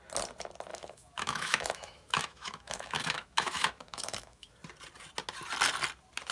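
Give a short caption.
Paper, cardboard and plastic packaging crinkling and rustling in irregular bursts as a small box and its wrapping are handled and packed.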